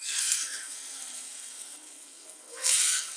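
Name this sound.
frying oil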